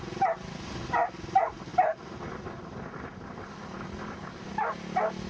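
A dog barking in short, sharp yelps: five in quick succession in the first two seconds, then three more near the end.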